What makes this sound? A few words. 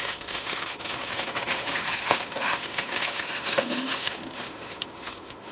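aluminium foil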